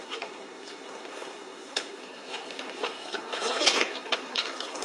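Soft mealtime sounds: metal spoons clicking and scraping against ceramic and wooden bowls, with quiet chewing and one sharper clink about two seconds in.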